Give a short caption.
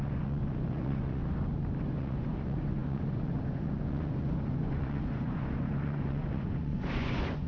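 Royal Enfield Meteor 350's single-cylinder engine running at road speed under steady wind rush on the microphone.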